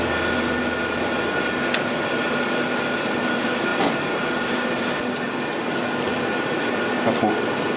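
Steady machine drone in a professional kitchen, with a constant high whine over a low hum. A few light clicks come early, and small clinks come near the end.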